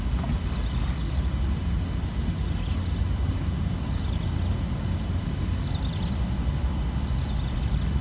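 Outdoor lakeside ambience: a steady low rumble of wind buffeting the microphone, with faint short high chirps that fall in pitch and repeat every second or two.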